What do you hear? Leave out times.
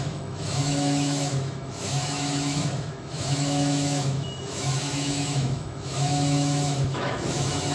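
Large-format flex banner printer's print-head carriage sweeping back and forth across the sheet.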